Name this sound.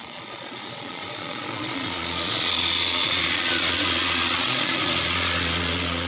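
vehicle engine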